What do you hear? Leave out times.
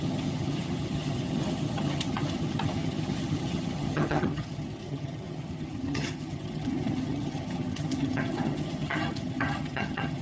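Diced pork for sisig frying with a steady sizzle in a nonstick frying pan while a wooden spatula stirs it, with runs of quick clicks and scrapes from the spatula against the pan.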